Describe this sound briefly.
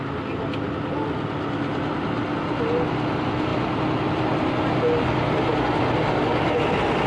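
New Holland T7.230 tractor pulling a high-sided trailer across a field, driving past.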